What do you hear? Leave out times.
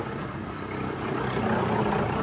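Diesel engine of a mobile wood chipper running steadily.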